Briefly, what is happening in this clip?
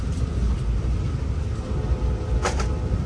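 Steady low rumble of a Brightline passenger train running, heard from inside the passenger coach.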